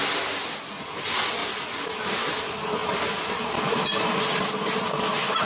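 Workshop machinery running with a steady hum and hiss, with a few short metallic clicks and clinks.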